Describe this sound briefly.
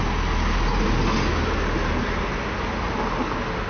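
Steady road traffic noise.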